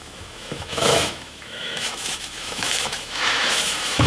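Soft rustling of white protective wrapping being handled and pulled open around a turntable, with a short dull knock near the end.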